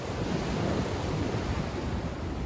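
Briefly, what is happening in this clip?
Sea waves washing onto a gravel beach.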